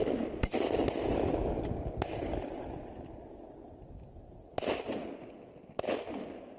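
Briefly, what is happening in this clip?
Shotgun shots.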